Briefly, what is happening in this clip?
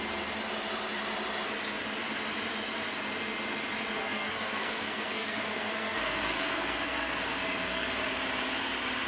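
VANiGO robot vacuum running.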